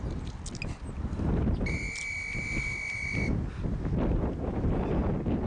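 Gusty wind rumbling on the microphone. About two seconds in, a single steady high tone sounds for about a second and a half, the kind of signal that marks a change between work and rest in a timed interval workout.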